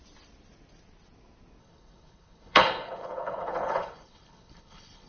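A small glass spice jar set down with a sharp knock about two and a half seconds in. About a second of hands rubbing ground nutmeg into raw pork loin fillets on a wooden cutting board follows it.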